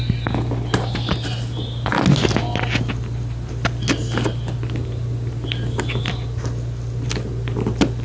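Handling noise close to the phone's microphone: scattered light clicks and rubbing, with one louder knock about two seconds in, over a steady low hum.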